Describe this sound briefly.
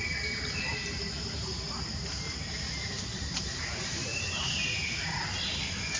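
Forest ambience: a steady high insect drone over a low rumble.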